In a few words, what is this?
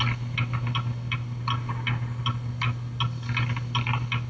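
turn signal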